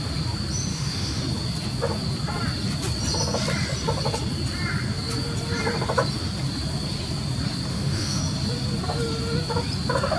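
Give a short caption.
Steady high-pitched insect chirring.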